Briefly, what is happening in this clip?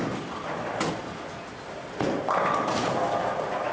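Bowling alley din: heavy bowling balls thudding and rolling down the lanes and pins clattering, with several knocks.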